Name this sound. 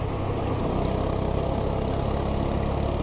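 kart engine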